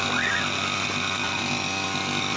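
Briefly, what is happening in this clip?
Grass trimmer (brush cutter) engine running steadily while cutting grass.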